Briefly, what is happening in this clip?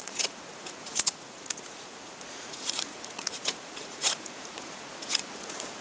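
A handmade bushcraft knife cutting and splitting a piece of wood: a string of irregular, crisp cuts and cracks of the blade biting into the wood.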